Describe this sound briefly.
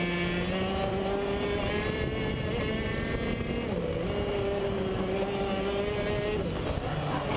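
BMB KF2 125 cc two-stroke kart engine at race pace through a lap. Its pitch drops several times as it slows for corners and climbs again as it pulls back out of them.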